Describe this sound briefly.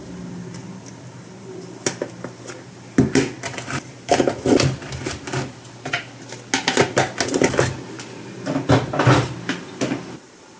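Clear plastic storage jars handled and set down on a stone countertop: scattered knocks and clicks.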